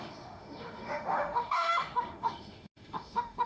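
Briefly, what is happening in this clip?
Rooster clucking in quick runs of short clucks.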